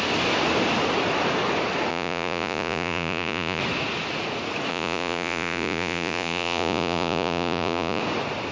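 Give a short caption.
Ocean water noise.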